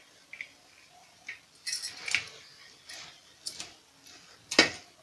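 A metal spoon knocking and scraping against a steel pot while stirring puffed rice coated in thick jaggery syrup, in irregular clinks, the loudest about four and a half seconds in.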